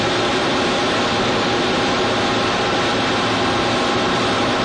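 Gray 550F CNC floor-type horizontal boring mill running: a loud, steady mechanical din with a few constant hum tones in it.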